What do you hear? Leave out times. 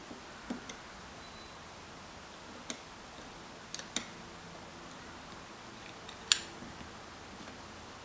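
Scattered light clicks and ticks, irregularly spaced, from a Rockit 88 delid tool being handled while its push screw is turned with a hex key.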